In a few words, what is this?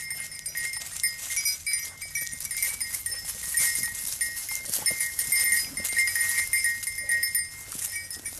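dog bell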